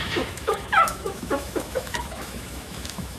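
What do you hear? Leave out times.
Very young Maltese puppies whimpering and squeaking.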